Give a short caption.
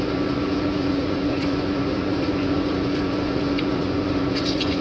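A steady machine hum on one low held pitch, unchanging throughout, with three short clicks.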